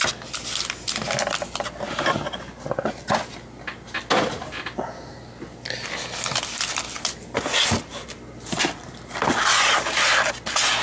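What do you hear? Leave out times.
Hands handling foil-wrapped trading card packs and cardboard card boxes on a table: scattered crinkles of the wrappers and light knocks of packs and boxes being set down.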